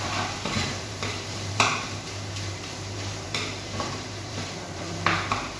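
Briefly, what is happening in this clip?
A fork stirring spaghetti in a metal pot, scraping around the pot with a few sharp clinks against its side. A steady low hum runs underneath.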